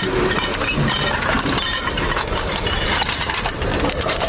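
Glass bowls and ceramic dishes clinking and knocking together, many short clinks in quick succession, as they are picked up and moved about in a heap of kitchenware.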